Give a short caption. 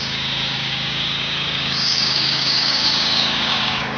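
Briggs & Stratton engine of a Husqvarna riding lawn mower running steadily at a constant speed.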